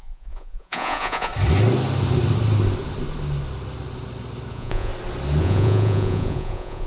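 2005 Ford Mustang GT's 4.6-litre V8 running close by, its engine note rising and falling twice.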